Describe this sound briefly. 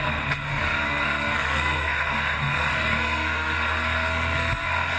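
Race car engine heard from inside the cockpit, running steadily at speed under a haze of wind and road noise.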